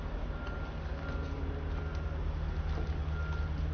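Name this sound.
machine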